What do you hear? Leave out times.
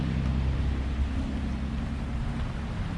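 Wind buffeting the microphone.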